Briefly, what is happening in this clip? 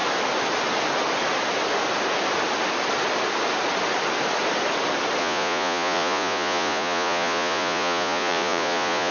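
Rocky mountain creek rushing through white-water rapids over boulders: a steady, unbroken rush of water with no change across the stretch.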